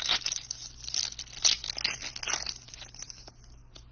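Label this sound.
foil wrapper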